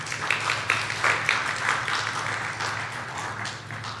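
Audience applauding, rising quickly at the start and gradually dying away toward the end.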